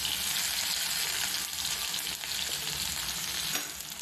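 Freshly added chopped onions and green chillies sizzling in hot oil in a frying pan: a steady frying hiss, with a few sharp clicks about four seconds in.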